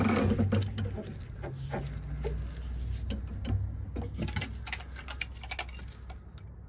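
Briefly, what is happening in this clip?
Pipe wrench clanking and scraping on a threaded steel gas pipe as it is unscrewed from a furnace gas valve. A few sharp clanks come early.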